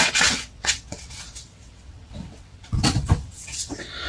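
Spice containers being handled by hand, rattling and clicking: a short rattling burst at the start, a single click just before a second in, and another rattle about three seconds in as a jar of seasoned salt is picked up.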